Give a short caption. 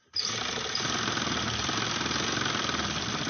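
Domestic sewing machine stitching a seam through folded fabric.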